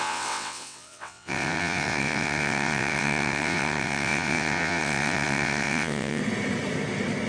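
Handheld gas blowtorch lighting charcoal briquettes, starting suddenly about a second in and burning with a steady rushing hiss, its pitch shifting slightly about five and a half seconds in.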